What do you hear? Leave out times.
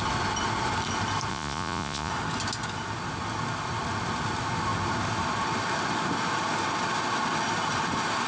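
Steady rushing hum of a Holle Bolle Gijs vacuum waste bin, air being drawn through its open mouth.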